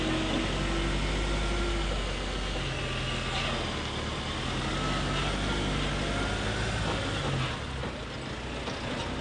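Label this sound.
truck engine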